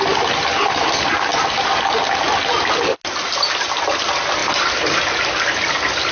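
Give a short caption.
Tap water running in a thin steady stream into a plastic basin of dishes, splashing over the bowls.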